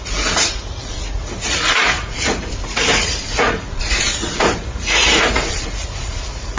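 Wooden battens or boards being handled, knocked and scraped about five times at irregular intervals. The sharpest, loudest knock comes about one and a half seconds in, and a longer scrape follows later.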